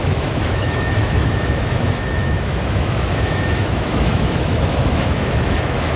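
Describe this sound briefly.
Union Pacific autorack freight cars rolling steadily past on the rails: a continuous low rumble of steel wheels and car bodies.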